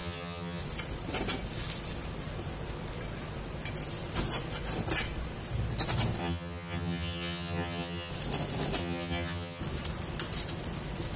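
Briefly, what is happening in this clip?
A knife blade scraping and clicking around the rim of a pan, loosening the edges of a pan-baked layered pathiri, over a steady low hiss.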